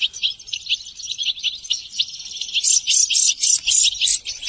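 Shrill high-pitched chirping pulsed evenly at about four a second, growing louder about three seconds in, with one sharp click at the very start.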